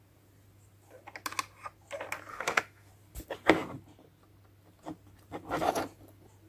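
Small hard toy-kitchen pieces clicking and scraping in four short spells, the loudest about three and a half seconds in.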